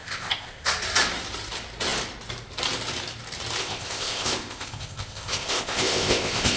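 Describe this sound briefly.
Irregular rustling and light knocking and clatter of things being handled, coming and going without a steady rhythm.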